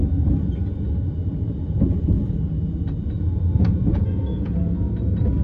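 Hiroshima Electric Railway 1000-series Green mover LEX low-floor tram running, heard from inside the car: a steady low rumble of wheels on rail, scattered sharp clicks, and a faint motor whine that rises slowly in pitch in the second half.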